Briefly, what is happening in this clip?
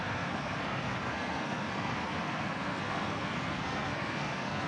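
V/Line T-class diesel-electric locomotives running, their engines and wheels on the rails giving a steady noise.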